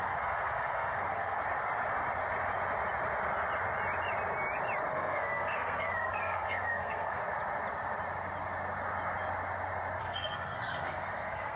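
A small bird chirps a quick run of short notes about four seconds in, and briefly again near the end, over a steady rushing background noise.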